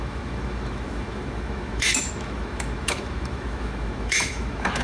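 Side cutters snipping through the tails of heavy 8-gauge wires: two sharp snaps, about two seconds in and again two seconds later, with a few lighter metal clicks between and after.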